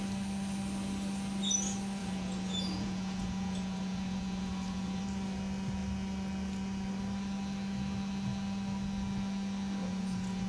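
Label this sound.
hum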